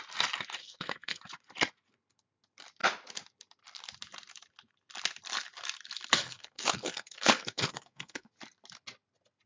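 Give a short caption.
Hands tearing open and crinkling the wrapping of a box and packs of 2012 Triple Threads football cards.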